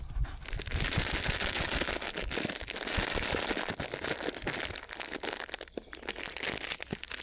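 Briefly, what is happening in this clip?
A dog digging, its paws scratching and scraping at the ground in a dense, uneven run of scrapes.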